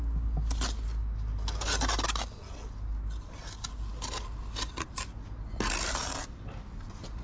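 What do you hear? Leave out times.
Steel brick trowel scraping and clinking on mortar, the mortar board and bricks during bricklaying, in irregular strokes of varying length with a few sharp taps, over a steady low rumble.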